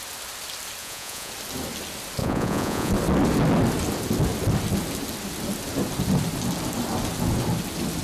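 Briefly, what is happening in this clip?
Thunderstorm: steady rain.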